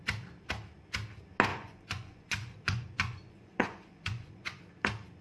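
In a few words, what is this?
mortar and pestle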